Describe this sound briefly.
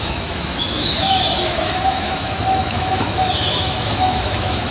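Outdoor ambience of birds chirping.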